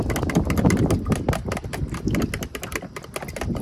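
Fork whisking eggs in a plastic container: a rapid run of light clicks as the tines strike the plastic sides, beating the eggs into an egg wash.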